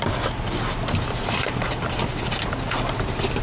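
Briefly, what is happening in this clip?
Origami paper being folded and creased by hand, giving irregular crinkles, rustles and soft taps that come in spells, over a faint steady low hum.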